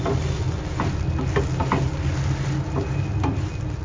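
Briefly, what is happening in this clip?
Bread finger roll frying in shallow oil in a nonstick pan with a steady sizzle. A slotted spatula gives a few light clicks and scrapes against the pan as it turns and presses the roll.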